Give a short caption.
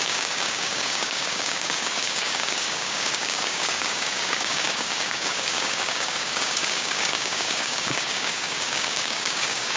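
Steady rainfall, an even wash of falling rain with scattered sharper drop splashes standing out here and there.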